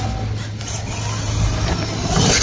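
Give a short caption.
RC monster truck driving hard on a dirt course: gritty drivetrain and tyre noise that rises and falls with the throttle, with sharp knocks as it lands.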